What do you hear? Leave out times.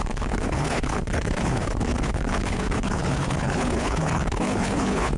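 Off-road vehicle's engine running hard under load at speed, steady throughout, with scattered short knocks and rattles from the rough ground.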